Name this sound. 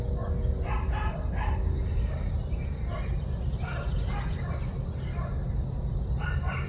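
animal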